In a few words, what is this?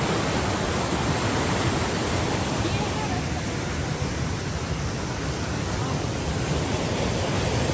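stream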